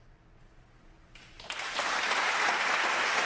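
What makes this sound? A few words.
applause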